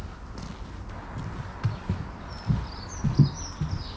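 Outdoor ambience: a low steady rumble with a couple of dull thumps past the middle, and a few short high bird chirps in the last second and a half.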